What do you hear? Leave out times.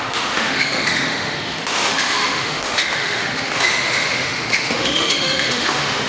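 Badminton rally.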